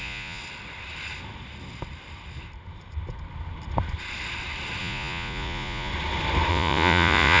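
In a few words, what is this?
wind noise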